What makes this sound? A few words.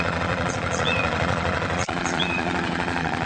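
tractor engine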